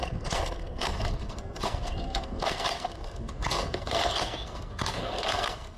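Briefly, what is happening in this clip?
Toy foam-dart blasters firing.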